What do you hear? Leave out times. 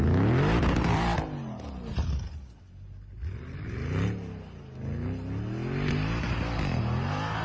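Audi RS6 Avant's twin-turbo V8 revving up and down over and over while the car spins donuts in snow.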